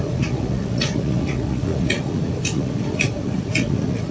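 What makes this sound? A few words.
ticking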